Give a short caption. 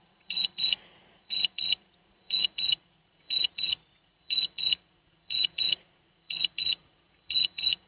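DJI Phantom 3 return-to-home alert.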